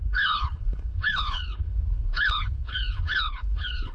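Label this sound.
bird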